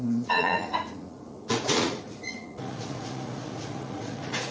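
Countertop microwave oven in use: a door clunk, a short keypad beep, then a steady low hum as it runs for about two seconds before stopping, followed by another clatter.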